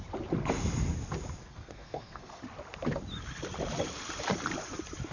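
Water slapping against the hull of a small boat on choppy sea, with wind buffeting the microphone and scattered irregular knocks.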